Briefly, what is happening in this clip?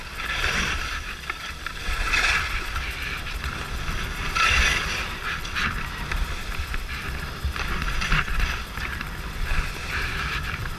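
Skis sliding and carving turns on packed, chopped-up snow.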